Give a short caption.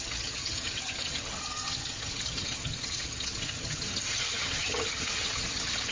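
Diced carrots and potatoes sizzling steadily in oil in a nonstick frying pan, stirred with a spatula that scrapes and taps against the pan.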